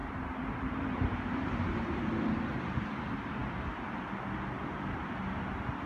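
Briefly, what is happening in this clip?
Road traffic.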